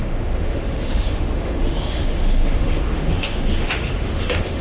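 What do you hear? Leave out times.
Birds chirping in short, high, downward-sweeping calls, over a steady low rumble.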